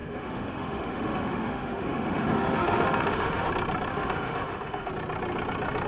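A crawler bulldozer's engine runs steadily. It fades in at the very start and is a little louder around two and a half seconds in.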